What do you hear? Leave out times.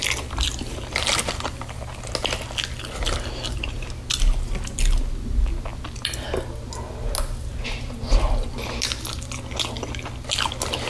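Close-miked chewing and biting of Wingstop voodoo fries, seasoned fries topped with cheese sauce and ranch: soft, irregular crunches and wet mouth clicks.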